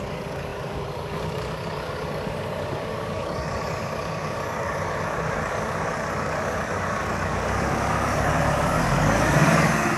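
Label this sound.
tractor engine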